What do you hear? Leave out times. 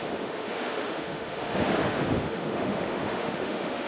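Water washing and surf, with wind buffeting the microphone.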